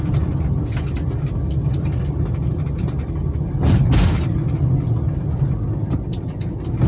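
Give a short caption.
Car driving, heard from inside the cabin: a steady low rumble of engine and road noise.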